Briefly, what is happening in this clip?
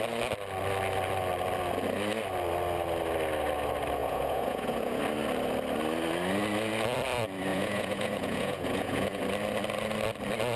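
125 cc two-stroke motocross bike engine ridden hard, its pitch rising and falling over and over as it is revved up and shifted through the gears, with scattered short knocks.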